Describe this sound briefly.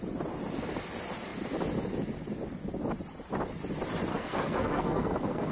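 Small sea waves washing in and breaking over low shoreline rocks in repeated irregular surges, with wind buffeting the microphone.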